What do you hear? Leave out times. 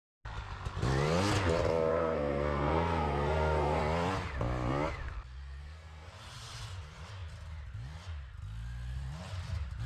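Beta RR 300 two-stroke enduro motorcycle engine revving hard.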